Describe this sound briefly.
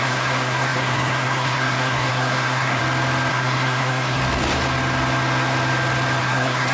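Diesel truck engine and hydraulic grab crane running steadily under load, a strong even drone with a few faint knocks of bins in the grab.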